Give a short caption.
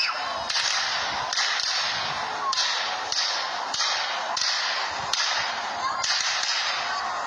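Fireworks cake firing a continuous barrage.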